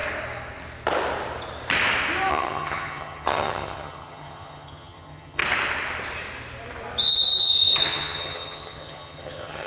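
A jai alai rally: the hard pelota cracks against the front wall and the cesta about five times, each hit echoing around the hall, the loudest near the end. A short high squeal comes with that last hit, and the play then stops.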